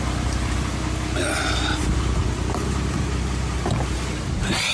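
Minivan door latch clicking sharply about four seconds in as the outside handle is pulled, followed by a brief rush of noise as the door begins to open. A steady low rumble runs underneath.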